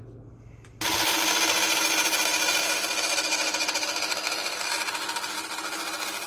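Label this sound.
bandsaw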